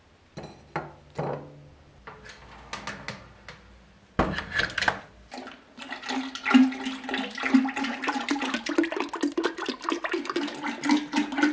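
A few clinks and knocks, then about four and a half seconds in, boiled linseed oil starts pouring from a plastic jug into a tall galvanized steel duct pipe, splashing steadily, with a hollow tone from the pipe that rises a little as it fills.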